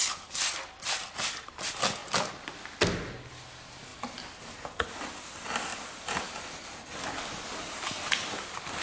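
A cloth wiping over the glossy film covering of a balsa model biplane's wing: a quick run of rubbing strokes, about two a second, then softer, steadier rubbing. A single thud about three seconds in.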